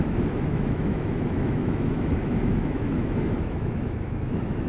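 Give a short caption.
Wind buffeting the microphone over the low, steady running of a Kawasaki Z650RS's parallel-twin engine, with the motorcycle cruising at road speed.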